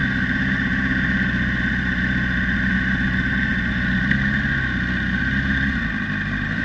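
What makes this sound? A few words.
motorcycle engine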